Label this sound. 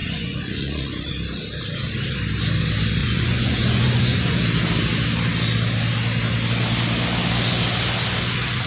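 engine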